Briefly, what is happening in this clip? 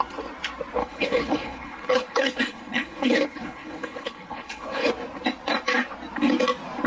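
Close-up eating sounds of a milk-tea dessert soup with purple rice and glutinous rice balls: repeated wet sips and slurps from a ceramic spoon, and sticky chewing smacks in an irregular run.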